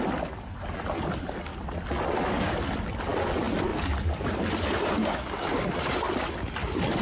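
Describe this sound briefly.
Shallow pond water sloshing and splashing in uneven surges as a person in waders wades through it, dragging a cast net.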